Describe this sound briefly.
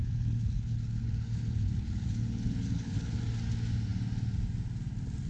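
A Versatile RT520 combine harvesting corn, a loud, steady rush of engine and threshing machinery.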